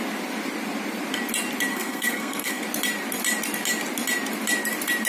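A spoon stirring turmeric water mixed with dishwashing liquid in a drinking glass. It clinks against the glass about three to four times a second, each clink ringing briefly, starting about one and a half seconds in, over a steady low hum.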